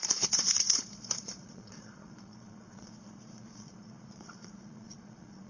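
Foil trading-card pack wrapper crinkling and tearing open, ending about a second in. After that there is only a faint steady hum and a few light clicks of cards being handled.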